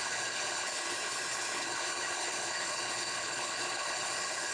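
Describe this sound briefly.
Lisle drill grinder's electric motor and grinding wheel running at speed, a steady whine that holds unchanged.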